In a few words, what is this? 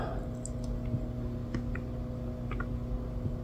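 clicks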